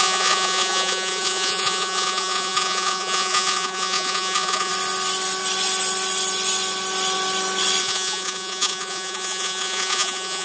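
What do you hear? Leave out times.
Table saw of a combination woodworking machine running with a steady motor whine while ripping thin strips of wood.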